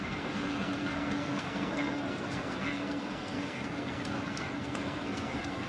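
Conrail GE diesel locomotives hauling a freight train past, a steady engine drone with the clicking of wheels over the rails.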